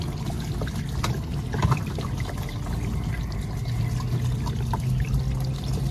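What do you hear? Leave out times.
Water running and splashing over washing machine parts as they are washed.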